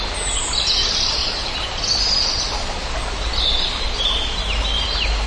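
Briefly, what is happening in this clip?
Birds chirping in short, high, falling notes over a steady hiss.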